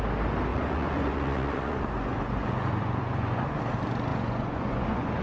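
Steady road-traffic noise: a continuous rumble with a low engine hum.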